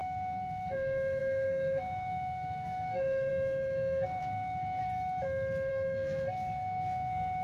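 Railway level-crossing warning alarm sounding its two-tone call, a higher and a lower tone alternating about once a second, steady and loud: the signal that the barrier is down and a train is approaching.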